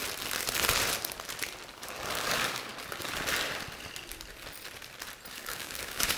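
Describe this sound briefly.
Clear polythene bag crinkling and rustling as it is handled and tipped, with coarsely crushed cashews and almonds sliding out into a plastic bowl.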